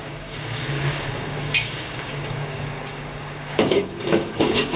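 Curry simmering and sizzling in a nonstick frying pan over a gas burner, a steady hiss of bubbling liquid. A sharp click comes about two seconds in, and a run of clattering knocks follows near the end.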